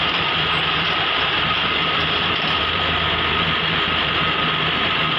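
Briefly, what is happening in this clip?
Kubota mini excavator's diesel engine running steadily under load as the bucket spreads crushed coral rock, with a steady high whine over the engine.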